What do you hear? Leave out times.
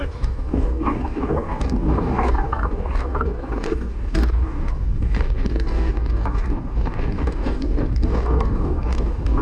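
Wind buffeting a bike-mounted action camera's microphone with a steady low rumble, over the rattle of a mountain bike descending a rocky trail: tyres crunching on loose stones and many sharp clicks and knocks from the chain and frame.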